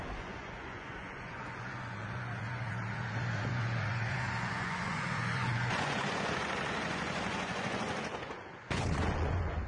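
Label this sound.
tank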